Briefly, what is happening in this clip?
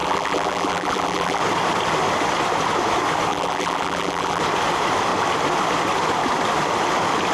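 Small mountain stream running over rocks and shallow riffles: a steady, even flow of water.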